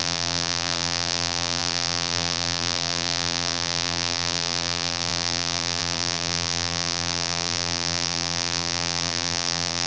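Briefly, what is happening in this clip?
Water pouring down the spillway and over the weir of an old stone masonry dam: a steady rushing hiss.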